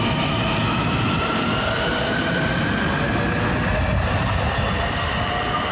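Long Island Rail Road Kawasaki M9 electric train pulling out of the station: rumble with an electric propulsion whine that slowly rises in pitch as it picks up speed, fading a little near the end.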